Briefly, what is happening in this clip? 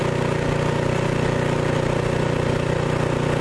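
An engine running steadily at a constant speed, with no change in pitch or level.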